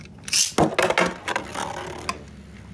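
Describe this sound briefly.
Two Beyblade spinning tops launched into a plastic stadium. A short rasp as they go in, a few sharp clicks as they land.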